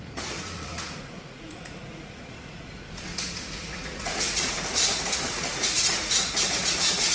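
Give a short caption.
Dot-matrix printer printing on continuous fanfold forms.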